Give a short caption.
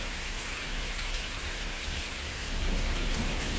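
Steady rain falling: an even hiss scattered with small drop taps.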